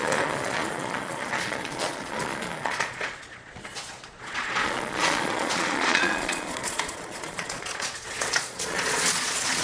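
Office chair casters rolling over rough concrete, a continuous grinding rattle with small clicks and knocks. It eases off briefly around the middle.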